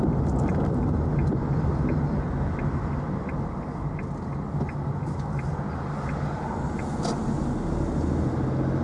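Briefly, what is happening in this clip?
A car's engine and tyre noise heard from inside the moving car, steady, with a constant low hum.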